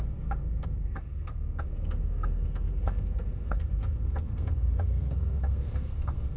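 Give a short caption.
DAF truck cab.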